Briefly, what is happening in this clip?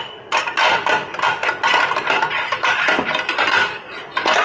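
Metal utensil clinking and scraping against stainless steel bowls.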